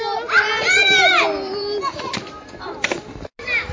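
Young girls' high voices calling out together, with one long drawn-out shout about a second in, then scattered chatter; the sound drops out completely for an instant near the end at an edit cut.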